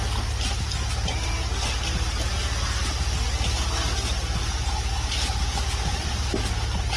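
Concrete pump running with a steady low engine drone while concrete feeds through the hose into footing forms, with a couple of short, sharp knocks.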